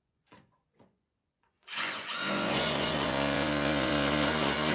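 Two light taps, then an electric drill starts about two seconds in, winds up to speed and runs steadily, drilling into the wall, before it begins to slow right at the end.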